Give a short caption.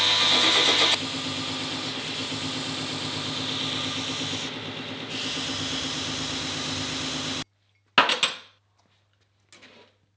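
Electric belt grinder running with a steel tube held against the moving belt: a steady grinding hiss whose level shifts up and down a few times.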